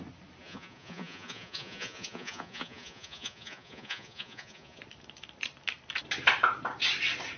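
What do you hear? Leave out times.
Kittens eating wet food from a steel bowl: quick clicks and smacks of mouths and tongues against the metal.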